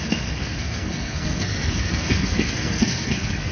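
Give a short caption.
Freight train cars rolling past: a steady rumble of steel wheels on rail with clickety-clack and scattered clicks and clanks.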